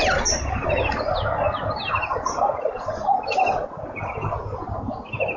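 Several wild birds chirping and calling in a garden: short high notes and quick repeated note groups from different birds, over a faint background of more distant birdsong. A sharp high note sweeping downward at the very start is the loudest sound.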